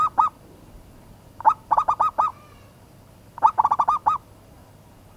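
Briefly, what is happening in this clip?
Zebra dove (perkutut) singing.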